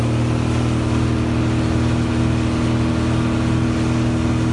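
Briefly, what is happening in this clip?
Boat engine running steadily under way.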